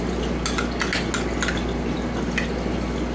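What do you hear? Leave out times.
Scattered light clicks and taps of a spoon and cup against a glass baking dish while gravy is poured over pork chops, with soft drips, over a faint steady hum.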